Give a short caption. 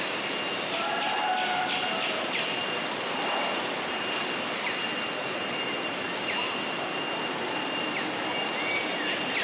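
Outdoor background ambience: a steady high insect drone with scattered short chirps and calls over a faint hiss.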